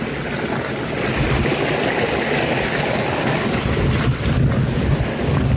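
Wind buffeting the microphone of a handheld camera during a walk: a steady rushing hiss with irregular low rumbles that grow stronger about a second in, and a few sharp steps or knocks near the end.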